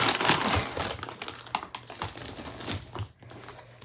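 A grab bag crinkling and rustling as it is opened and an item is pulled out. The sound is thickest in the first second, then thins to scattered light rustles and small clicks.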